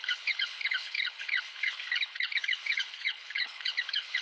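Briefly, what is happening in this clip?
Penguins calling.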